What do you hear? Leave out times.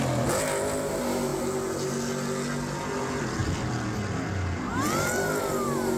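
Stadium Super Trucks' V8 engines racing past on a street circuit one after another, revving and shifting, their pitch rising and falling with each pass.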